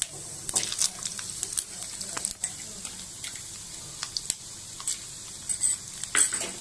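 Tempering seeds and dals crackling in hot oil in a kadai: a steady sizzle with frequent sharp pops. The crackling is the cue that the tempering is ready for the onions.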